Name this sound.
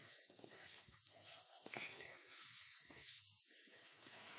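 insects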